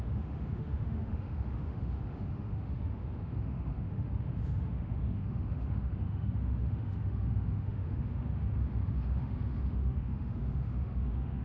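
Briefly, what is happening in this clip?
Steady low rumble of road traffic in city street ambience.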